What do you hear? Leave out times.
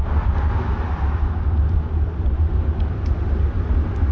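Steady low wind rumble buffeting a bike-mounted action camera's microphone while riding, over a hiss of road noise.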